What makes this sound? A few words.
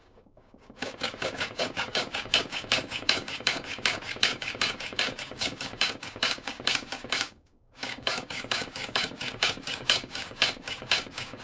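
hand tool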